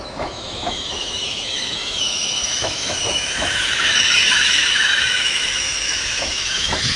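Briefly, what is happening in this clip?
SNCF regional TER multiple unit running past on the station track.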